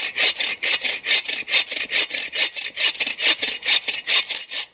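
Hand saw cutting through a dead, downed birch limb in quick, even back-and-forth strokes, about five a second, stopping near the end.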